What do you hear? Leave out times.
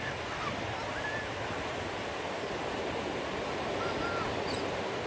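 Steady wash of ocean surf breaking on a sandy beach, with a few faint, short distant calls from people in the water.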